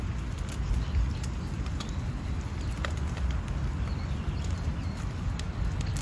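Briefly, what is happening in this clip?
Rain falling.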